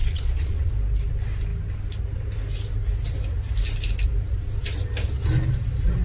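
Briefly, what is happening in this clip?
Thick red colouring squeezed out of a plastic piping bag onto a slime base: faint, irregular wet squelches and sticky crackles as it is piped out, over a low steady hum.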